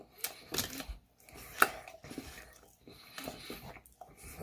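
A person chewing French fries close to the microphone: soft, irregular mouth clicks and smacks, with one sharper click a little under two seconds in.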